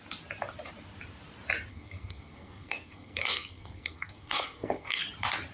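Close-mouthed chewing of a bite of ice cream bar: faint, irregular wet clicks and soft crunches that come more often and louder in the second half.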